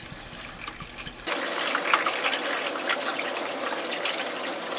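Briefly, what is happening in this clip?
Steady rush of water through a wide aquarium siphon hose as it sucks sand and cyanobacteria slime off the tank bottom, draining into a bucket.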